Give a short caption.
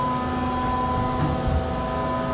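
Otis elevator machinery heard from inside the closed cab: a steady hum of several constant tones over a low rumble.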